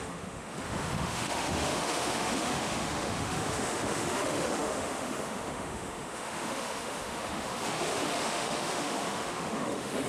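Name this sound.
ocean waves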